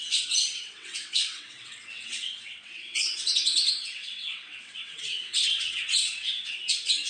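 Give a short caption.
A flock of peach-faced and masked lovebirds chattering.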